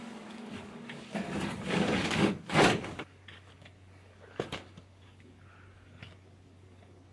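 Habitat airlock door being swung shut: a rushing scrape for about a second and a half that ends in a loud thump about two and a half seconds in. Afterwards only a faint steady low hum with a few light clicks.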